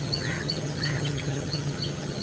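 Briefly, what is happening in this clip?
Outdoor ambience of bird chirping: rapid high chirps keep on over a steady low hum.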